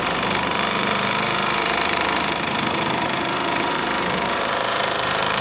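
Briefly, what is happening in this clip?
Handheld high-speed rotary tool running steadily, its tip held against a Mamod toy steam engine, with the engine's flywheel spinning along.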